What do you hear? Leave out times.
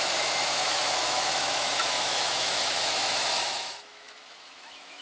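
Fendt 936 Vario tractor's six-cylinder diesel engine running steadily under ploughing load, slowly growing louder.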